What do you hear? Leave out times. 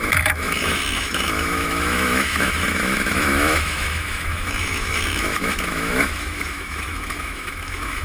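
Dirt bike engine heard from a helmet camera, revving up and down again and again.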